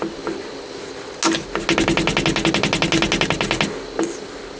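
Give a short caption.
Steel chisel being honed on a flat strop board loaded with white polishing compound, rubbed back and forth in runs of quick strokes that come as a rapid ticking.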